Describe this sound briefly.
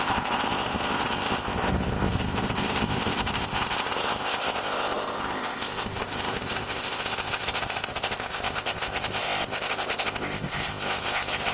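RC Logger NovaX 350 quadcopter's electric motors and propellers running in flight, heard loud and close from a camera mounted on the aircraft. The steady whine holds several tones that shift in pitch now and then as the throttle changes while it manoeuvres.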